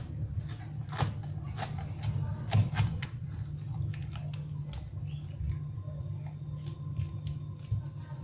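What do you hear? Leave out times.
Kitchen knife slicing long green peppers on a wooden cutting board.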